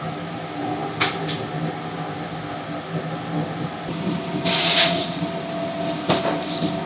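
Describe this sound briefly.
A machine running with a steady hum.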